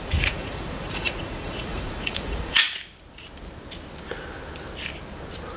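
Automatic self-adjusting wire stripper snapping as it strips insulation off thin wires: one sharp snap about two and a half seconds in and another near the end, with faint clicks and the rustle of wires handled between.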